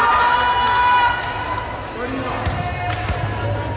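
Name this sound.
volleyball game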